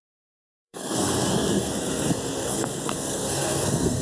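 Silence, then about a second in, wind rumbling on the microphone starts up outdoors, steady throughout, with two brief clicks near the end.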